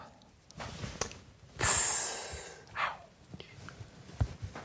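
A man's breath: a loud hiss of air about two seconds in, then a short sigh that falls in pitch, with a few light knocks of small things on a workbench.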